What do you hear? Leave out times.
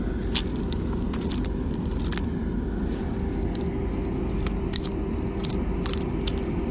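A steady low rumble with a constant hum runs throughout. Over it come many scattered small metallic clicks and clinks from fishing pliers and a spinning reel being handled.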